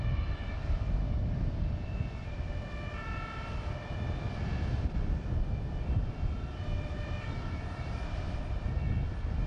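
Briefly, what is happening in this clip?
Deep, steady engine rumble throughout.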